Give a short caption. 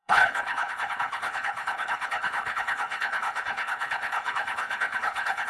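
Motorcycle electric starter cranking the engine.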